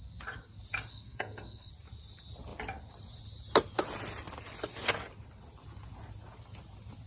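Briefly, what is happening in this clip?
A ratchet wrench and socket clicking and knocking in scattered short strokes as bolts on a tractor's three-point hitch bracket are tightened. Under it runs a steady high-pitched insect chorus.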